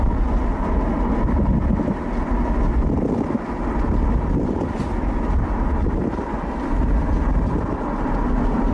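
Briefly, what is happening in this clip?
Steady rumble of a car driving along a road: tyre, engine and wind noise.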